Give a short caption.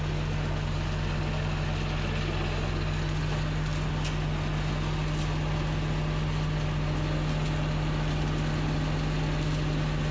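Old Lamborghini tractor's engine running steadily while driving a rear-mounted flail mower, its spinning hammers cutting through grass, brambles and branches. The sound grows slightly louder as the tractor reverses closer.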